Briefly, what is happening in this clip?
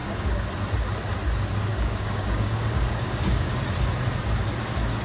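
Diesel engine of a heavy truck tractor unit running at low speed as it creeps forward, a steady low rumble.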